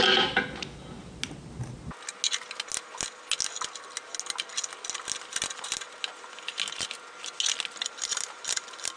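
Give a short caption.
Hand ratcheting pipe threader working a black iron pipe held in a pipe vise: scattered ratchet clicks and metal clinks.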